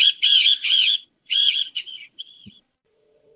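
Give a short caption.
Bird calls from a film's soundtrack.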